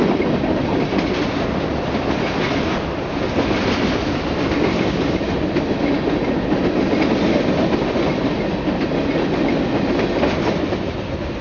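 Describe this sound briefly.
Freight train rolling past close by, with autorack and covered hopper cars going by: a steady rumble of steel wheels on the rails with repeated clickety-clack clatter.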